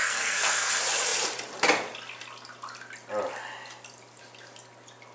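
Water from a kitchen sink's pull-out sprayer rinsing a dog's coat, a steady spray that stops about one and a half seconds in. A single sharp knock follows, then only faint small sounds.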